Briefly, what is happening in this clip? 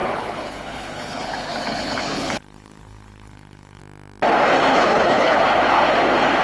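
Engine of a small yellow ride-on kart running on a race track, mixed with voices from the crowd or a loudspeaker.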